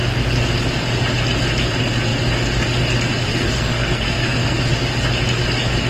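Steady low hum over an even hiss of background noise, unchanging throughout: room tone from some running appliance.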